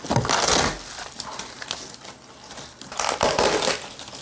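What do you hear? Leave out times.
Metal scraper blade scraping and prying at WEDI foam backer board and dried thinset mortar, with crunching and crumbling in irregular bursts and a few sharp clicks.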